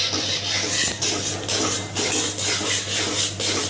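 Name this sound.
spatula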